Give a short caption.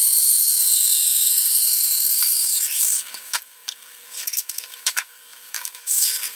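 Cordless hands-free electric can opener running around the rim of a can, a steady, high, slightly wavering motor whine.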